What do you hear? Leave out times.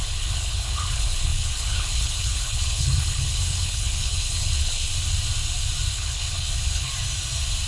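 Steady hissing air with a constant low rumble from a robotic car-body paint booth: the booth's airflow and the robots' paint atomizers at work.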